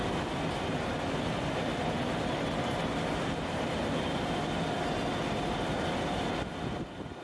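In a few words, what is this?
machinery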